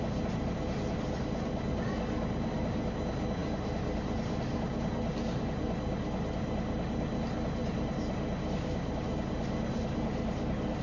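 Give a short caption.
MAN NG313 articulated city bus's 310 hp diesel engine running steadily.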